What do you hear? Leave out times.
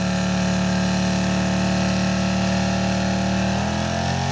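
Car engine revved hard and held at high revs through a burnout while the rear tyres spin and smoke.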